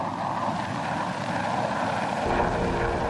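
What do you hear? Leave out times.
Jet aircraft in flight.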